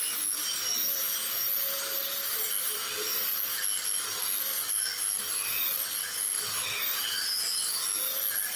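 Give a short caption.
Caowang CW1336 wall chaser, an 1800 W single-blade machine fitted with a grinding disc, grinding a concrete floor: a steady, loud grinding rasp over the motor's whine.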